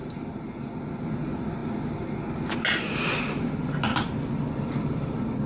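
A metal spoon clinks once against a glass bowl of sauce about two and a half seconds in, then taps twice more, lightly, a second later, over a steady low room hum.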